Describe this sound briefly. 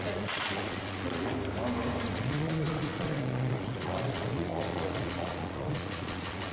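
Several people talking indistinctly as they greet each other and shake hands.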